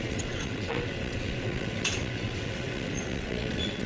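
Steady background noise of a working kitchen stove, with a low hum. A metal spoon gives two faint clicks against the cup or pan as herb butter is scooped in, about one and two seconds in.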